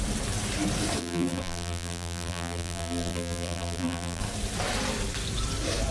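Food sizzling on a hot tabletop grill: a steady frying hiss.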